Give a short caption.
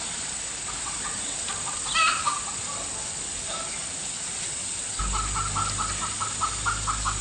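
Farmyard chickens: a rooster crowing a few times, drawn-out falling calls, over a steady high-pitched hiss.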